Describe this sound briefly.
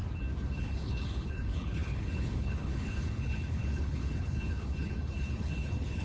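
Freight train of boxcars rolling past a grade crossing.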